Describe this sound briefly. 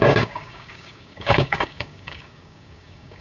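Wet black mud being handled with gloved hands.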